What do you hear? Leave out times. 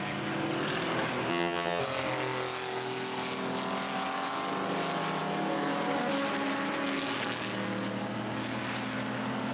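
Historic racing cars running through a bend one after another, several engines heard at once, their pitch climbing under acceleration and dropping at the gear changes.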